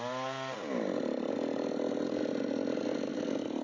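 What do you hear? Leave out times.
Petrol two-stroke chainsaw cutting through a coconut palm trunk at high revs, its engine note wavering up and down as the chain bites into the wood.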